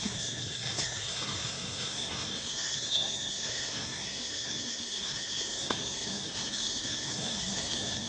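Steady, high-pitched chorus of insects with a few faint clicks, cutting off suddenly near the end.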